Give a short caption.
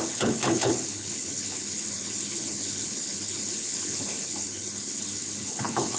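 Onion-tomato masala sizzling in a steel frying pan over a gas flame, a steady hiss.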